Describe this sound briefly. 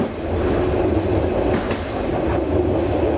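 Passenger train coaches rolling along the track, the wheels clattering steadily over the rail joints.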